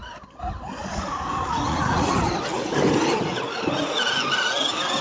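Children's battery-powered ride-on quad driving over grass: its electric motor and gearbox whining as the plastic wheels roll, starting up about a second in, with a louder burst about three seconds in.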